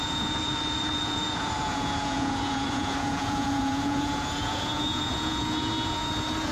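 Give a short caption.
Electric blender motor running steadily with a high whine while blending pomegranate into juice.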